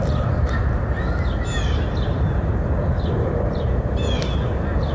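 Birds chirping repeatedly in short, high, downward-sliding calls, over a steady low rumble.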